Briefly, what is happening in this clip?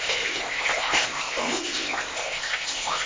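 Fish pieces frying in hot oil.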